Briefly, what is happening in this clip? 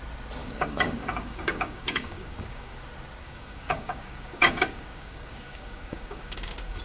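Scattered light metallic clicks and clinks as a new ball joint is handled and fitted into the lower control arm of an Isuzu 4HF1 truck's front suspension.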